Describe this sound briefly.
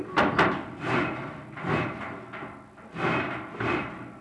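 Chimney inspection camera and its cable scraping and knocking against the inside of a prefab fireplace's metal flue as the camera is lowered, in repeated rough swells with a few sharp clicks.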